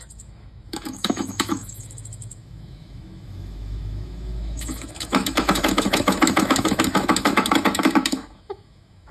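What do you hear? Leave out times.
Fast, dense clattering and scraping of a hollow plastic cat toy as a Boston Terrier digs at it with its paws.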